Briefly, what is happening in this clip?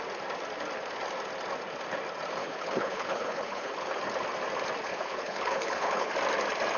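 A train passing on the nearby railway.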